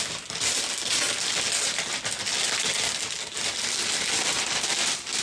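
Thin plastic packaging bag crinkling and crackling in the hands as it is opened and a garment is pulled out, in a run of sharp bursts that stops just before the end.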